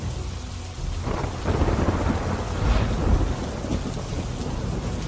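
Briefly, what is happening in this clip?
Heavy monsoon rain pouring.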